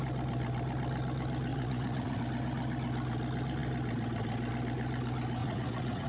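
Ford 302 small-block V8 idling steadily on an engine run-in stand, running with no exhaust system so it exhausts straight out of the manifolds.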